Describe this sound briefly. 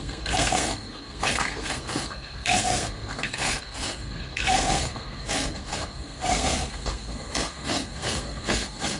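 Aerosol spray can of hammered paint-and-primer hissing in many short squirts onto bare sheet metal, in clusters with brief pauses.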